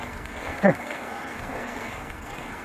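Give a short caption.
Steady rushing wind and tyre noise from a moving bicycle, picked up by a handlebar-mounted camera.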